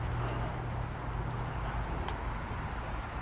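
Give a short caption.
Outdoor background.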